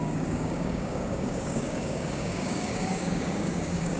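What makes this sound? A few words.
tram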